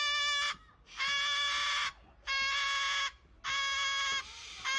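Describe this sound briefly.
White cockatoo squawking really loud: one quieter call.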